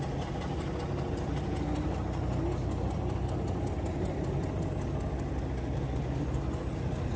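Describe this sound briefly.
Diesel engine of a Mercedes-Benz O305 city bus idling steadily.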